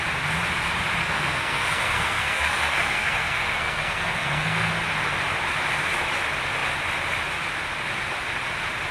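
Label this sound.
car in floodwater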